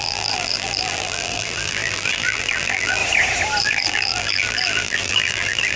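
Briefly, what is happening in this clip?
Outdoor ambience of birds chirping busily and insects calling.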